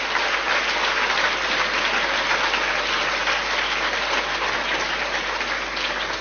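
A large audience of schoolchildren clapping in sustained applause, a dense steady patter that tapers off near the end.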